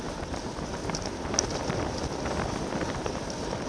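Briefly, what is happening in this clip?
Wind buffeting the microphone of a bike-mounted camera at about 33 mph in a strong crosswind: a steady, ragged rush of noise.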